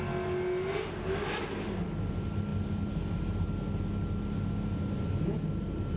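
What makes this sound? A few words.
race car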